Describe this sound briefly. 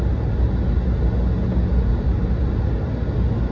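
Cabin noise of an Embraer E175's twin GE CF34-8E turbofans at low taxi thrust, heard inside the cabin over the wing: a steady low hum with a faint high whine.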